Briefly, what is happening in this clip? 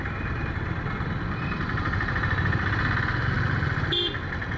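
Slow city traffic heard from a motorcycle: engines of the bike and the auto-rickshaws and motorbikes around it running at low speed.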